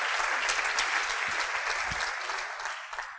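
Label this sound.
applause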